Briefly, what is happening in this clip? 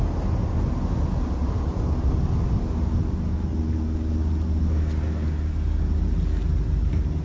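Wind buffeting the microphone, a steady low rumble.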